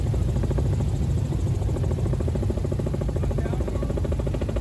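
Helicopter in flight, heard loud from inside the cabin: the rotor and engine run steadily with a rapid, even beat from the rotor.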